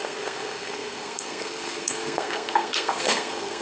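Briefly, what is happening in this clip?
Pitbike front brake lever being squeezed and released by hand, a scatter of light clicks and rattles.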